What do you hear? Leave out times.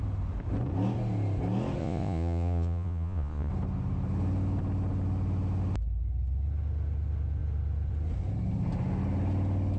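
A 1969 Chevrolet Impala engine through a 3-inch dual exhaust with Summit Racing mufflers, heard inside the cabin under full-throttle acceleration.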